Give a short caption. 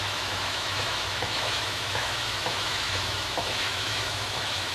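Vegetables sizzling in a hot nonstick pan as they are stir-fried with a wooden spatula, with a few scrapes of the spatula against the pan. A steady low hum runs underneath.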